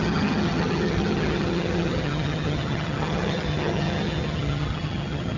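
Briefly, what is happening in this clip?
Heavy trucks pulling away in slow traffic, their engines rising and falling in pitch as they accelerate and shift.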